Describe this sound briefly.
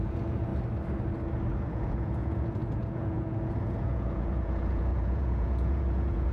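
Truck's engine and road noise heard inside the cab while cruising at highway speed, a steady low drone.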